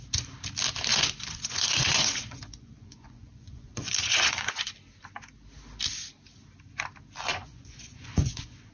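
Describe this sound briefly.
Paper stickers being peeled from their backing and a thin translucent sticker sheet crinkling as it is handled, in a string of short bursts.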